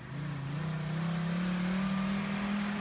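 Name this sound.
car engine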